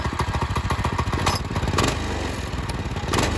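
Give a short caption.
Predator 212 single-cylinder engine running with the crank bolt of its 30 series torque converter driver loosened, the driver working itself apart on the crankshaft.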